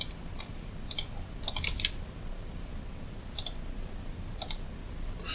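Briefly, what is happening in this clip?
Computer mouse clicking: about ten sharp clicks at irregular intervals, many heard as a quick press-and-release pair.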